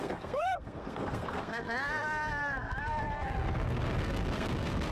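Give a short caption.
Wooden roller coaster train rattling and rumbling along its track, with wind on the microphone.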